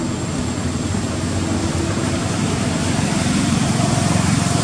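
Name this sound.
vehicle engine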